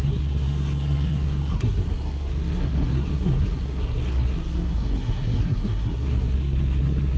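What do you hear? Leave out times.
2004 Subaru Impreza WRX STI's turbocharged flat-four engine running steadily under way while climbing, its note shifting up or down in steps a few times.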